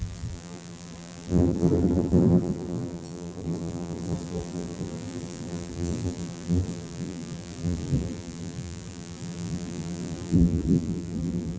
Soundscapes > Nature
Very heavy thunder and rainstorm with huge booms and rumbles.